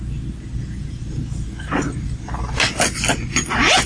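Laptop keyboard being typed on: a quick, uneven run of clicks in the second half, over a steady low room hum.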